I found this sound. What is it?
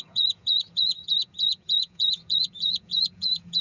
Sound effects > Animals
Waterfowl - Ducklings, Take 2
Recorded with an LG Stylus 2022, these are the sounds of domestic ducklings.
duck, barnyard, duckling